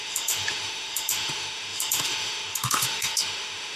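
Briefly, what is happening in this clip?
Computer keyboard keystrokes, sharp clicks in small groups of a few taps.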